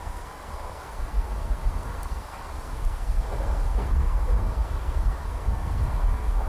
Monarch's Way, Winterbourne, UK - 059 Too much wind, birds, creaking tree, distant construction
Salisbury, UK, 28 February 2017